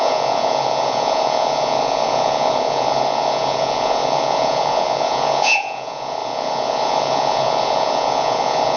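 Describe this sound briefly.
SECR H Class 0-4-4 tank steam locomotive hissing steam while standing.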